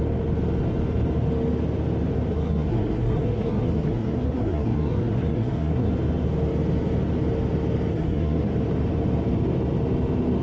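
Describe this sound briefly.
Takeuchi TL12V2 compact track loader's diesel engine running steadily while it carries lumber on its forks.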